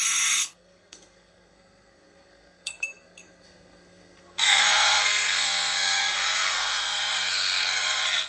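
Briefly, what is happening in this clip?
Bench grinder.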